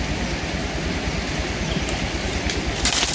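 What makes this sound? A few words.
rustling leaves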